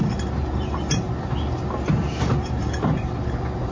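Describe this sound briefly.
Short clicks and light knocks of a clear plastic bottle being handled against a small laundry machine, over a steady low hum.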